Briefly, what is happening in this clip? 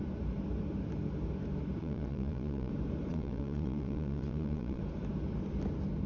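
Cabin noise of a Boeing 737-800 taxiing, its CFM56-7B turbofan engines at low taxi thrust: a steady low hum over a constant rumble.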